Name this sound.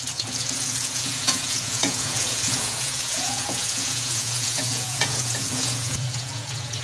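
frying food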